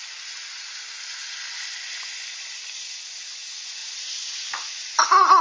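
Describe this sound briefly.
Citric acid and baking soda fizzing hard in a glass as water is poured in.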